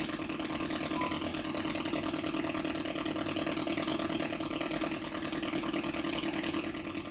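Icom IC-R8600 receiver's speaker playing a 2.4 GHz Wi-Fi signal demodulated in AM: a steady, buzzy rasp. The volume drops a little near the end as the audio gain is turned down.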